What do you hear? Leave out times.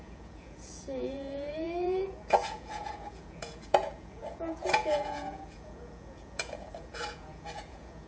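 A metal spoon scooping Nesquik chocolate powder and knocking against its container.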